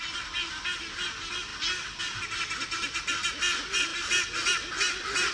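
A group of black-and-white-casqued hornbills calling together: a continuous, overlapping chorus of rapid repeated calls, made resonant by the birds' large beaks.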